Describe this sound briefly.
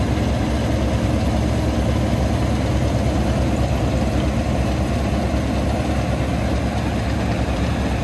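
Diesel engines of combine harvesters running steadily under load while cutting wheat.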